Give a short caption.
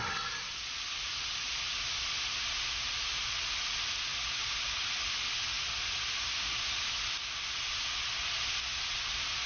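Ground beef frying in a cast-iron skillet: a steady sizzle.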